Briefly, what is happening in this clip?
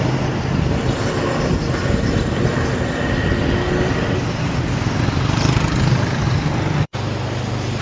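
Street traffic noise.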